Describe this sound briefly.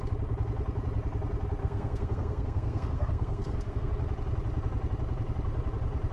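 Motorcycle being ridden, with wind and road noise over a steady engine note.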